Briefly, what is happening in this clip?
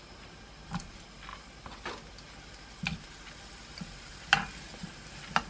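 A spatula stirring a milky sauce in a frying pan on the stove, scraping and knocking against the pan again and again while the sauce simmers.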